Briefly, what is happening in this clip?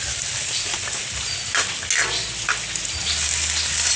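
Ground pork, cabbage and carrot sizzling in a metal wok, with a steady hiss. A spatula stirs the mixture and now and then strikes or scrapes the wok with sharp clacks, at irregular intervals.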